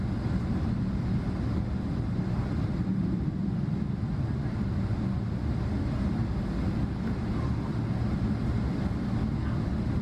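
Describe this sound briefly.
Steady low rumble inside the cabin of a Boeing 777 taxiing, its jet engines at taxi power and the airframe rolling over the taxiway.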